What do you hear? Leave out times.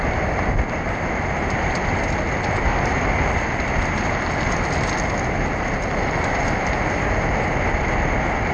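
Steady rushing road and wind noise from a moving car: tyres on the road and air rushing past.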